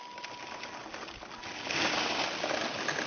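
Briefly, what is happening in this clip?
Radio-controlled 1/6 scale Marder III Ausf M tank driving on paving: its drive motors and gearboxes run while the link tracks clatter over the slabs.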